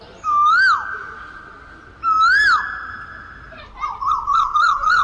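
Male Asian koel singing. It gives two loud whistled notes that rise and then drop away. Then, about three and a half seconds in, it gives a fast run of about eight short rising notes. The notes trail off in an echo.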